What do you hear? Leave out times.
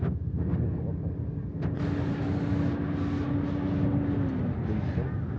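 Street traffic: motor vehicle engines running and passing.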